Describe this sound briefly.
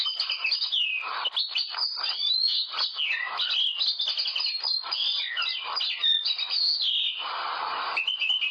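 Male common linnet singing: a long, unbroken run of fast, varied twittering and trilled phrases, high-pitched.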